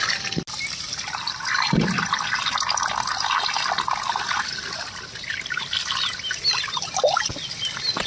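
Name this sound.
pouring water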